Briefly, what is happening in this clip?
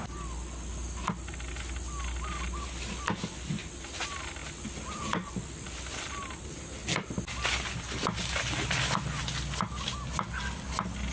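Cleaver chopping carrot on a wooden chopping board.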